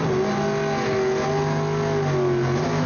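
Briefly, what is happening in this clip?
Two Ford pickup V8s, one supercharged and one a 5.0 with nitrous, running hard with tyres spinning in a burnout, the engine note rising and falling over and over.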